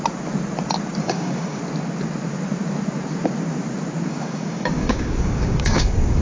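Sharp clicks and knocks from handling a homemade fishing slingshot and its reel, about eight in all, the loudest in a cluster near the end, over a steady outdoor noise haze. A low rumble sets in about four and a half seconds in.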